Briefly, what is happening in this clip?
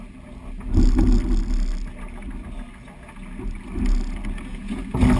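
Wind rushing over the microphone and water rushing past the hull of a sailing yacht in a stiff breeze, with several louder bursts in the first two thirds.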